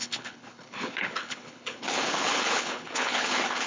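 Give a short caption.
Plastic candy packaging crinkling and rustling in bursts as packages are pushed down into a woven Easter basket.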